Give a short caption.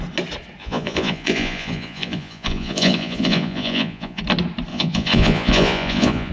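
Curved steel plates and small steel tube spacers clinking, rattling and scraping against each other and the steel workbench as they are handled and stacked.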